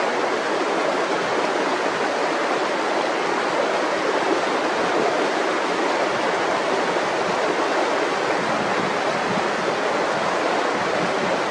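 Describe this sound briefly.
Mountain river flowing, a steady rush of water that holds even throughout.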